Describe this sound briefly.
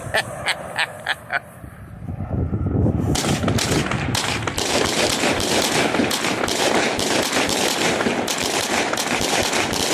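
A 36-shot, 200-gram aerial repeater firework cake going off.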